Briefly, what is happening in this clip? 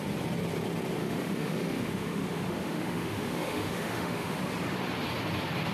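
Diesel engine of an intercity coach pulling out and driving past close by, growing louder as it nears.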